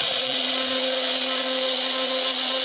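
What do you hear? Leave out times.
CNC router spindle running at a steady whine while its bit carves wood, over a continuous rasping cutting noise.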